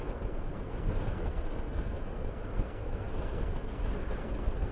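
Yamaha NMAX 155 scooter under way: a steady rush of wind and road noise with the engine underneath, heaviest in the low rumble and unbroken throughout.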